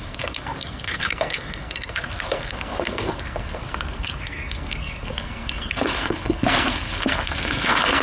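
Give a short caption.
Raw chicken pieces being mixed by hand with eggs and seasoning in a large metal pan: wet squelching and slapping with scattered clicks.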